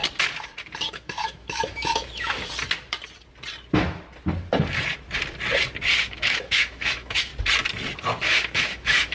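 Metal fork scraping and clinking in a bowl, stirring Chex cereal coated in melted white chocolate. It then scrapes the coated cereal across parchment paper on a baking sheet in quick, repeated strokes.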